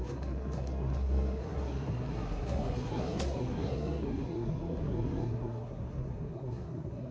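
A steady low rumble, swelling briefly about a second or two in, with a few faint sharp snips of scissors cutting hair.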